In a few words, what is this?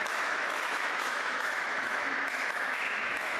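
applause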